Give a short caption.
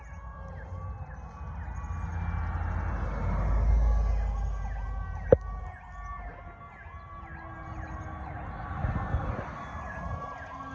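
Fire engine siren (2014 Smeal Sirius pumper) in a rapid yelp.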